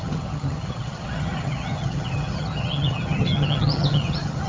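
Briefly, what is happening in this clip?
M4 Sherman tank's engine running with a low rumble while birds sing.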